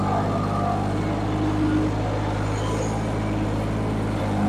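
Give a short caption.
New Holland 3630 tractor's turbocharged diesel engine, fitted with a modified fuel-injection pump, running steadily at one pitch under heavy load while pulling a disc harrow, with the front wheels lifted off the ground.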